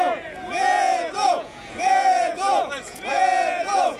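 Crowd of spectators chanting in rhythm, a loud two-part shout about once a second.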